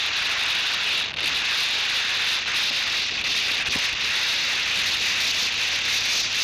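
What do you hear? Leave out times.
Loud, steady wind rush and hiss over the microphone of a camera mounted on a moving motorcycle, drowning out the engine.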